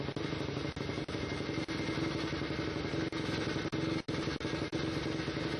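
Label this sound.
motorcycle engine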